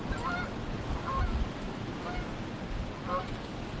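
A flock of wild geese honking overhead, many short calls overlapping at irregular intervals. Two low thuds come about a second in and near the end.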